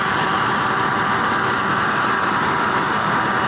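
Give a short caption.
Distant mini crop-spraying helicopter droning faintly.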